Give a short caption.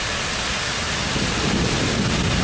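Thunderstorm: rain falls steadily while thunder rolls low in several long swells.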